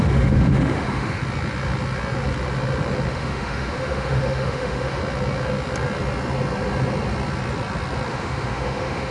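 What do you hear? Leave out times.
GE PTAC (packaged terminal air conditioner) running, heard at its outdoor grille: a steady mechanical whir with a low hum.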